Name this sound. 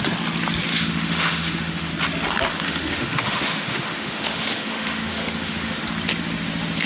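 engine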